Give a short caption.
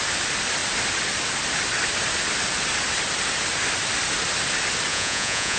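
Steady cabin noise of a Cessna P210 Silver Eagle in flight: its Rolls-Royce turboprop and the slipstream blend into one even hiss at an unchanging level.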